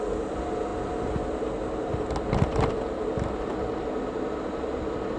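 Steady road and engine hum of a moving car, heard from inside, with a brief cluster of knocks about halfway through.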